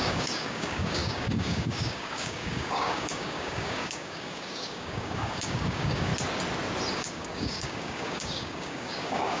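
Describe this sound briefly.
Bonsai scissors snipping back the shoots of an elm bonsai, with many short sharp clicks at an uneven pace.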